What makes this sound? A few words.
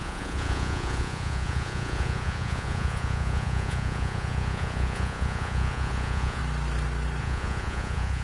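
rototiller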